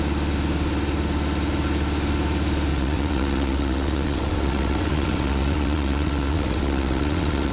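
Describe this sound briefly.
Single-engine Cessna's piston engine and propeller droning steadily in cruising flight, heard inside the cockpit along with the rush of air over the cabin.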